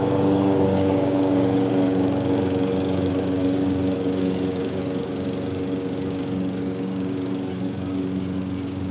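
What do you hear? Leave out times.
A steady small-motor drone, like a lawn mower running at a distance, with a constant pitch.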